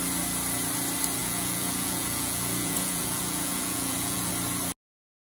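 Steady drone of running machinery: an even hiss over a low hum with a few steady tones, unchanging in level. It cuts off completely about five seconds in.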